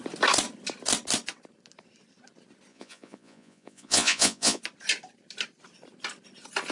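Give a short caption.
Woodworking assembly sounds.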